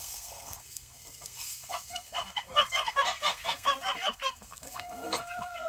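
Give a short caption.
A flock of geese honking in bursts of rapid calls, with a few longer held honks, and chickens clucking among them.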